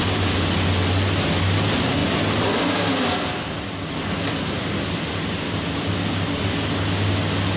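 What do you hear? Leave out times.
347 cubic-inch stroker small-block Ford V8, carbureted with a hydraulic roller cam, running under load on an engine dyno during a power pull.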